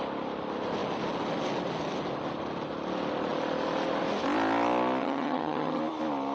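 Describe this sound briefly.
1985 Honda XR350R's single-cylinder four-stroke engine running through a loud pipe while riding, the revs rising and falling.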